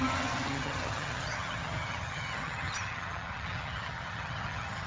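FPV quadcopter flying past close overhead, its motor hum sliding down in pitch as it goes by, then fading into a steady low rumble as it flies off into the distance.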